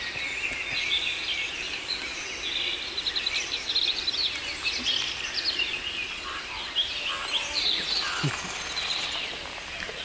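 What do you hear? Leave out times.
Woodland bird chorus: many small birds chirping and singing at once.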